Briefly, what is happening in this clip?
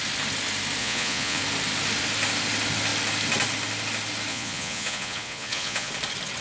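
Motor vehicle engine running steadily with road noise while driving.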